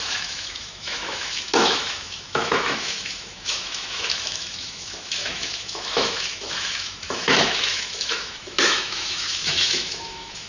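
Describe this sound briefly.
A spoon stirring and scraping a potato salad in a large cooking pot.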